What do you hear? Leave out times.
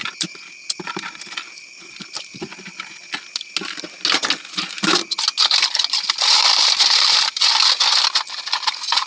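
Crabs, sea snails and octopus handled by hand in water and in a metal wok.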